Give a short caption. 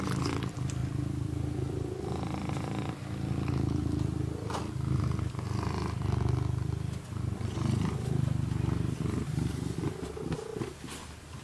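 Kitten purring steadily, with soft licking sounds as it washes its paw.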